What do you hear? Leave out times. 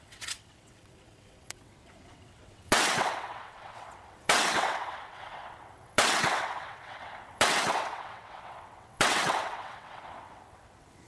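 Handgun shots in strings.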